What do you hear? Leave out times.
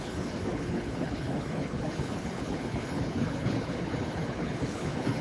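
NJ Transit single-level passenger coaches rolling past along the platform: a steady rumble of steel wheels on the rails with clickety-clack over the joints.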